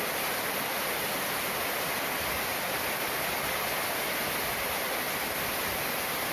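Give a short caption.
Heavy rain falling on a corrugated metal roof and pouring off its edge: a steady, dense hiss.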